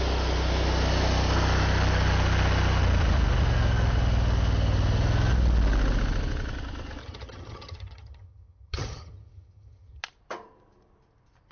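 A trailer-mounted pressure washer's engine runs steadily, with the hiss of the spray gun rinsing with fresh water. About halfway through, the engine is shut off and dies away over a couple of seconds. A few short clicks and knocks follow.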